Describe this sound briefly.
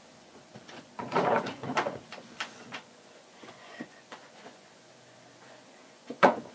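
Knocks and thuds from basketball dunk attempts on a hoop.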